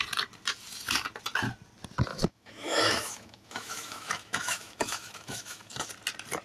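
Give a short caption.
Handling noise from a handheld phone: irregular clicks, knocks and rustles as the microphone rubs against clothing.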